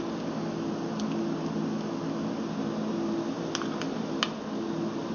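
A few short clicks and taps as small metal parts are handled while a grinding wheel, its nut and washers are taken off a small grinder spindle, over a steady low hum.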